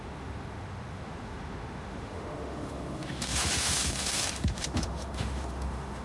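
A low steady hum, then about a second of plastic wrap rustling, followed by two sharp knocks and a few lighter clicks as a car's trunk floor panel is lifted.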